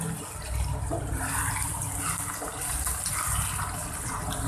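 Sliced onions, tomato and peanuts sizzling in hot oil in a kadai as a wooden spatula stirs through them: a steady hiss with faint scrapes of the spatula.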